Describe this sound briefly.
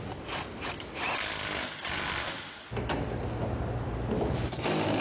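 Impact wrench hammering in several bursts.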